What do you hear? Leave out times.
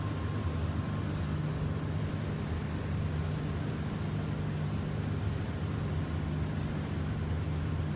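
Leopard catamaran under way: the steady drone of its diesel engines under the loud rush of the churning wake water.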